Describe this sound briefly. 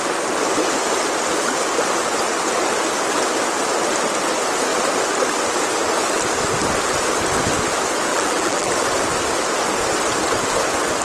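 Shallow stream running over and around rocks: a steady rush of flowing water.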